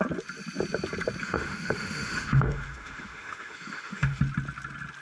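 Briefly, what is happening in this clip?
Scuba diver's breathing heard underwater: two hissing inhalations through the regulator and bubbly exhalations with crackling bubble pops, over a steady underwater hiss.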